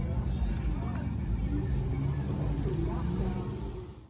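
A car engine running with a steady low rumble, with faint crowd voices over it.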